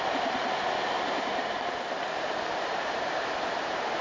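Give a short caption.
Steady traffic noise of a loaded diesel light truck climbing the road.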